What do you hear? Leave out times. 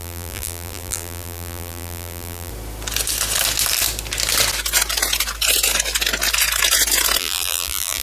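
Plastic anti-static packaging bags crinkling as they are handled.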